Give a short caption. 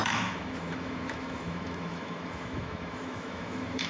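Metal pipe-wrench hook jaw clinking as it is handled and scrubbed by hand in a plastic tub of soapy water.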